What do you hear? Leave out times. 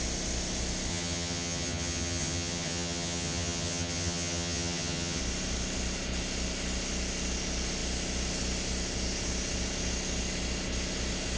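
Compressed-air spray gun hissing as it sprays paint onto a car hardtop.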